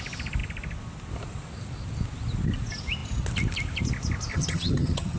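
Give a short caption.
Small birds chirping.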